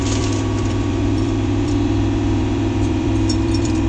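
A steady low hum, with a few faint ticks of a metal spoon against a steel bowl as gram flour is added to boiled potatoes.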